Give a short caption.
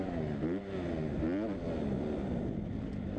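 Motocross dirt bike engine revving up and down over and over as the rider opens and closes the throttle and shifts through the gears, heard close from the bike itself.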